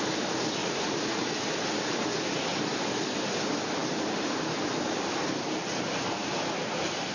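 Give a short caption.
Freight train carrying road lorries on rail wagons rolling past close by.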